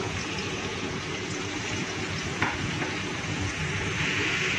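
Chopped raw papaya frying in hot oil in a nonstick karahi: a steady sizzle, with one short knock about two and a half seconds in. The sizzle grows louder over the last second.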